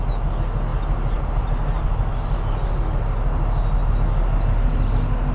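Diesel engine of an approaching Class 43 HST power car, a steady low rumble as the Blue Pullman set coasts in. Birds chirp faintly a few times above it.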